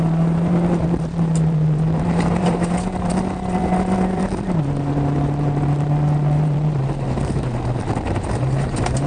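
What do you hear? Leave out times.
Rally car engine heard from inside the cabin at speed on a gravel stage.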